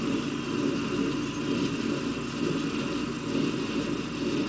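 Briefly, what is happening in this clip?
Farm tractor's engine running steadily under load as it pulls a small square baler through windrowed hay.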